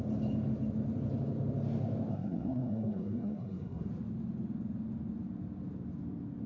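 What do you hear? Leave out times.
Mercedes-Benz Citaro C2 city bus engine heard from inside the bus, getting louder as it pulls away and accelerates. Its note rises and drops back several times as it changes up through the gears.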